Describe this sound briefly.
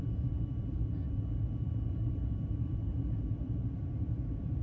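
Steady cabin noise of a Boeing 737-800 on approach, heard from a window seat beside the wing: a low rumble of its CFM56 turbofan engines and the airflow.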